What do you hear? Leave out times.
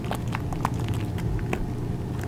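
Hands squeezing and kneading a lathered bar of soap in thick foam: wet squishing with many small, irregular crackles from the lather.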